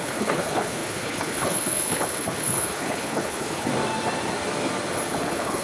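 A long escalator running downward, its steps and drive giving a steady clattering rattle with brief high squeals about one and a half seconds in.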